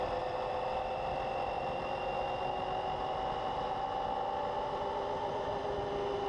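Motorcycle engine running at a steady speed while riding, its note sagging slightly over a few seconds, with wind and road rumble on the microphone.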